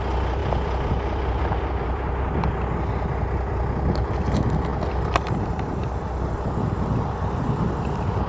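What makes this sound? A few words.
road traffic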